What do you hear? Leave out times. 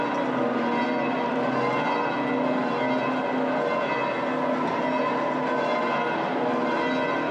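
The bells of St. Peter's Basilica pealing continuously, several large bells ringing over one another with no pause.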